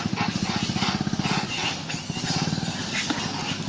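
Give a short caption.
A motor engine running steadily as a low rumble.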